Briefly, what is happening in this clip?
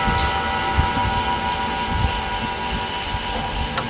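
Junghans mantel clock's five nickel-silver chime rods ringing on after a chime and slowly fading.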